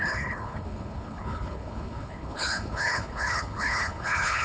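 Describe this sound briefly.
Crows cawing: a couple of scattered calls.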